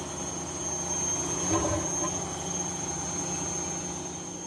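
Front-loading washing machine near the end of its cycle, its timer at one minute left: a steady hum under a thin, high, unchanging whine, with a brief low knock about two seconds in.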